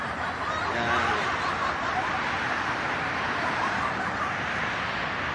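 Steady rush of car traffic on a multi-lane city road, engines and tyres passing.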